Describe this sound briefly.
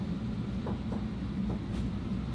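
A steady low mechanical hum under the crackle, rustle and squish of napa cabbage leaves and red chili seasoning paste being tossed and mixed by gloved hands for kimchi.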